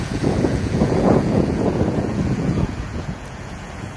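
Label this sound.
wind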